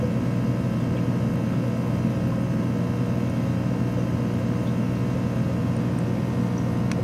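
Steady low mechanical hum that does not change, with one faint click about six and a half seconds in.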